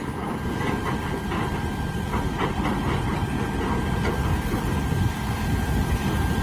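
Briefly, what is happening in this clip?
Heavy diesel engines of a Volvo crawler excavator and a Shacman dump truck running steadily, with broken rock clattering and thudding into the truck's steel bed in three bouts as buckets are emptied.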